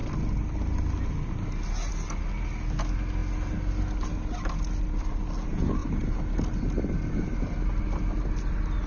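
Steady low rumble of a motor vehicle on the move, with a faint constant hum under it.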